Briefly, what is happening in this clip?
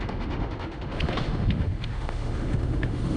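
Small outboard motor running steadily, with wind buffeting the microphone.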